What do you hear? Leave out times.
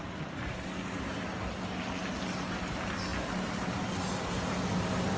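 Motorboat engine running with a steady low hum that grows louder as the boat comes closer.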